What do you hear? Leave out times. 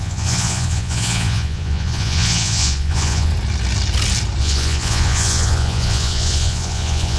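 Several stock cars' engines revving and racing on a dirt track, a loud, rough rumble that rises and falls as the drivers accelerate.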